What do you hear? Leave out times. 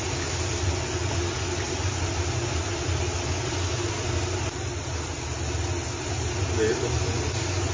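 Chopped onions and tomatoes frying in oil in a pan, a steady sizzle over a constant low hum.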